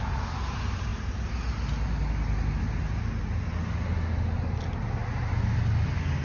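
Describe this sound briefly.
Steady low rumble of a moving vehicle.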